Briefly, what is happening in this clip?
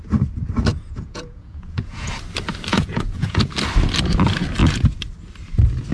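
Irregular clinks, clicks and knocks of metal hand tools and parts being handled during work on a car.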